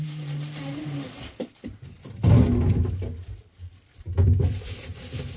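Food and bags being handled and loaded into a refrigerator, with two dull knocks, the louder one about two seconds in and another about four seconds in.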